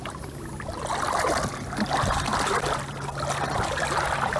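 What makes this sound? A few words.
water splashing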